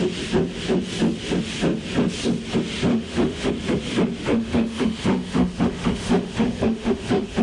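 Lancashire & Yorkshire Railway 0-6-0 steam locomotive No. 957 working a train away, its exhaust chuffing in even beats that quicken from about four to about five a second and grow louder as it comes closer.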